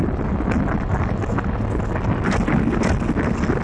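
Wind buffeting the microphone together with the steady road and engine noise of a moving car, filmed out of its side window. Loud and even throughout.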